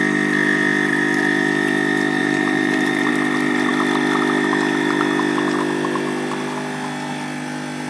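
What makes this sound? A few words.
coffee machine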